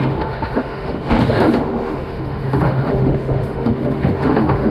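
Outboard motor idling steadily, with a few short knocks over it, the strongest about one and a half seconds in.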